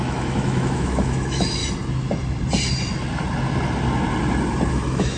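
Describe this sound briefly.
CrossCountry diesel multiple unit passing at speed.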